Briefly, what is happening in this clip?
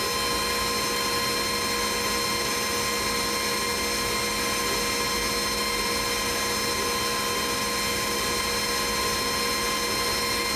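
Glowforge laser cutter running while it engraves: a steady whirring hum of its fans, with steady high whines in it and no change in level.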